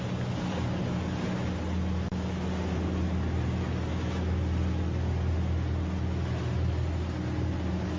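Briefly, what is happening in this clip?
Fishing boat's engine running steadily under way.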